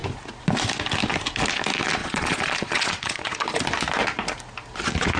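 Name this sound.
foil pouch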